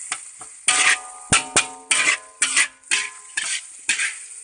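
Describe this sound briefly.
A metal spatula scraping and clanking against a wok.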